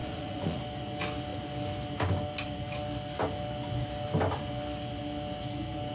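A steady hum of several fixed tones with scattered soft clicks and rustles, about half a dozen of them, from a towel and glasses being handled.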